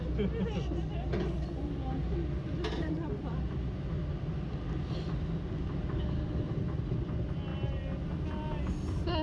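Low rumble of a round river-rafting ride boat moving along its water channel, steady at first and becoming uneven about two and a half seconds in, with voices talking throughout.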